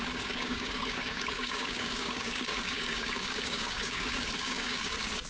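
Water of a small creek running steadily under a footbridge, an even rushing trickle that cuts off just before the end.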